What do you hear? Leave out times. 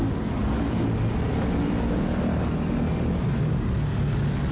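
Portable electric tyre inflator running steadily, close by, pumping up a motorcycle tyre just patched after a puncture.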